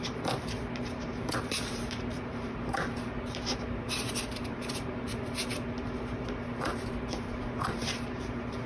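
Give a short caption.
Scissors snipping through fabric in short, irregularly spaced cuts, over a faint steady hum.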